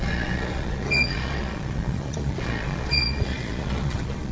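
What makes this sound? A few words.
beep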